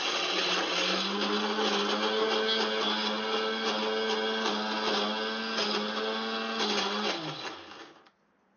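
Electric mixer grinder grinding chutney in its stainless steel jar: the motor starts abruptly and runs at a steady high speed for about seven seconds, then is switched off and winds down with a falling pitch.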